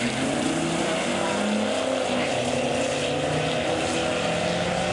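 Drag-race launch: a 1966 Chevy Nova's 461-cubic-inch big-block V8 and a second car accelerating hard away from the start line side by side, engine notes climbing and shifting as they pull away.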